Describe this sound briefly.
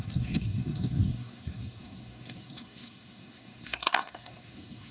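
Steel hand tools clicking and clinking against a motorcycle engine's front sprocket and case as the sprocket's two 10 mm bolts are loosened and its lock plate is worked off.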